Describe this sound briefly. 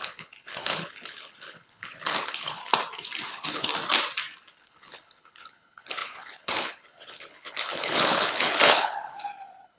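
Clear plastic packaging bag of toy building blocks being crinkled and torn open by hand, in irregular bursts with short pauses.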